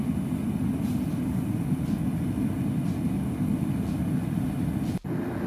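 Propane burner firing a small smelting furnace, running with a steady low rumble. It cuts out for an instant about five seconds in, then carries on.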